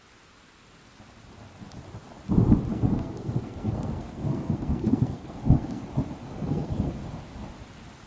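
A thunderclap: a low rumble builds about a second in, breaks into a loud crack about two and a half seconds in, then rolls on in uneven peals and dies away near the end.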